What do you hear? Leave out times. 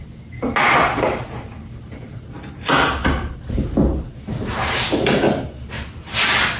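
Wooden trim pieces being handled and fitted onto a wood panel: a string of about a dozen irregular knocks and scuffs.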